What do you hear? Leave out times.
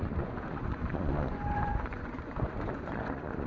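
Santa Cruz Hightower mountain bike ridden down a loose, rocky dirt trail: tyres crunching over gravel and stones with continuous rattling, and wind on the chest-mounted camera's microphone.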